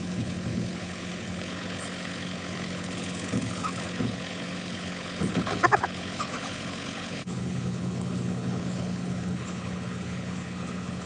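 Truck-mounted crane's diesel engine idling steadily while the dinghy hull hangs in the lifting straps. A few short, loud, high-pitched squeaks break in about five and a half seconds in.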